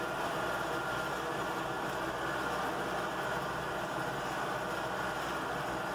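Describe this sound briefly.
A vehicle engine running steadily while moving slowly, an even hum that holds the same pitch and level throughout.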